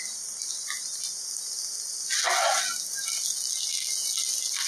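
Masala rice sizzling faintly in a hot pan, a steady high hiss with scattered light clicks. About halfway through there is a brief louder rustle as the rice is stirred with a wooden spatula.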